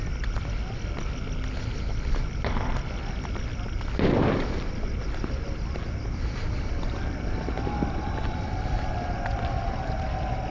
a night walk along the ghats during a black out - the frogs kept me company, some sadus by their fires and fire works... march 2008
uttar pradesh, india